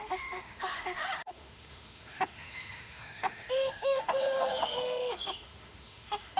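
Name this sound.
rooster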